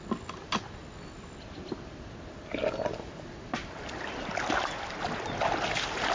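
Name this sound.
water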